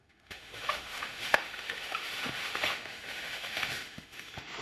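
Plastic bubble wrap crinkling and rustling as it is unwrapped by hand, with a sharp click about one and a half seconds in.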